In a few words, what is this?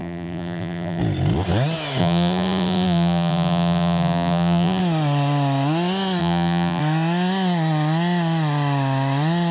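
chainsaw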